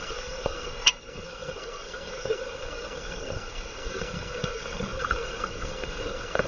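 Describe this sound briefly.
Swimming-pool water heard underwater: a steady, muffled rush with faint gurgles and ticks as the runners churn the water.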